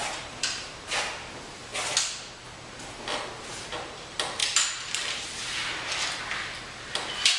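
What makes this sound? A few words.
footsteps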